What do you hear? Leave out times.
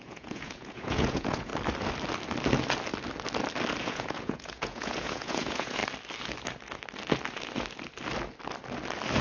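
Crinkling and rustling of a woven plastic parcel sack being cut open and pulled apart.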